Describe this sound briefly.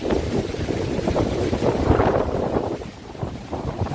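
Gusty wind buffeting the phone's microphone, with choppy surf washing onto a rocky shore beneath it, the wind of an approaching hurricane.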